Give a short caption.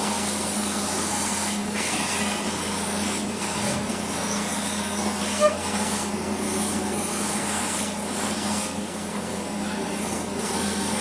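Pushback tug's engine running steadily under load as it pushes a Boeing 777-300ER backwards, heard from inside the tug's cab: a constant hum over a rushing noise.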